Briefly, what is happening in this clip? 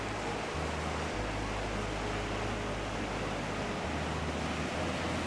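Steady rushing wash of sea surf, breaking waves running on without a break.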